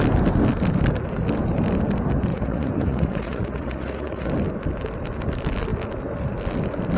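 Wind rushing over the microphone of a camera on a moving bicycle, a steady low rumble mixed with road and tyre noise.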